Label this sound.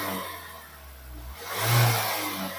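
van engine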